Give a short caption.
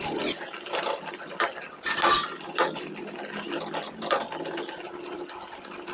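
Steel ladle stirring and scraping a thick spinach gravy in a nonstick pot.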